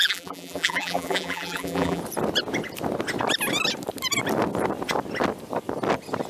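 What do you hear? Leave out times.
Birds chirping and calling again and again, with a few lower calls that bend in pitch, over rustling and knocking from a hand-held camera on the move.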